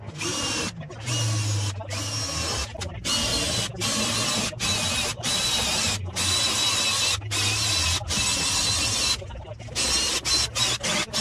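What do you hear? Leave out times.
Power drill boring out factory spot welds in truck body sheet metal, in short irregular bursts that start and stop again and again.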